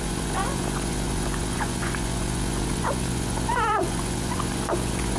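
Newborn puppies mewling while nursing: scattered short, high squeaks and one longer, wavering squeal about four seconds in.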